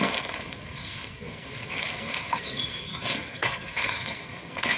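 A bunch of saba bananas being handled and pulled at among dry banana leaves: rustling with sharp snaps or knocks at the start, about three and a half seconds in and near the end. Short, high, thin whistling chirps sound between them.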